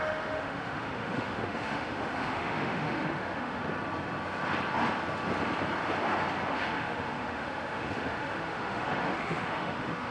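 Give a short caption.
Liebherr R984C long-reach demolition excavator breaking concrete.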